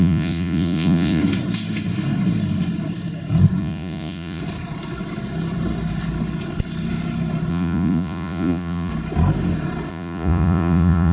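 Off-road 4x4's engine running and revving, its pitch held steady for a while and then rising and falling several times near the end.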